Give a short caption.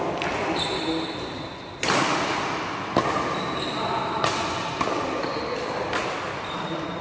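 Badminton rackets striking a shuttlecock in a fast rally.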